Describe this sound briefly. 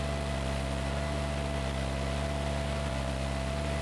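Steady, unchanging drone of a helicopter's engine and rotor heard from on board, a low hum with a steady whine over a hiss.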